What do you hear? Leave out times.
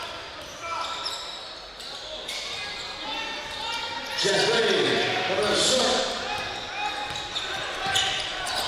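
Live basketball game sound in a gym: a basketball dribbling and bouncing on the hardwood floor among indistinct shouts and chatter from players and the crowd, echoing in the hall.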